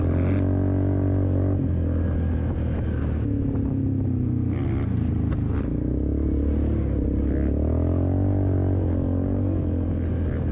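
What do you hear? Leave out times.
Yamaha Grizzly 400 ATV's single-cylinder four-stroke engine running under way on a rough dirt trail, its pitch rising and falling with the throttle. Occasional short knocks and rattles sound over the engine.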